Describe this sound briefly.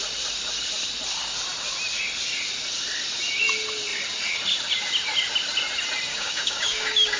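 Wild birds calling in a chorus.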